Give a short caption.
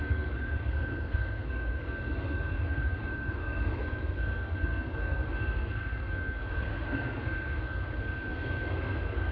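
Norfolk Southern intermodal freight train rolling past: a steady low rumble of the cars on the rails, with a thin, steady high whine over it.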